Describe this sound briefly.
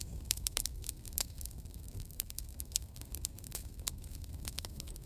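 Handling noise from a handheld recording: many irregular small crackles and clicks over a steady low rumble.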